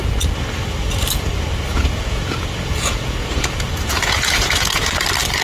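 Snack packaging crinkling and rustling from about three and a half seconds in, in dense crackles, over a steady low hum.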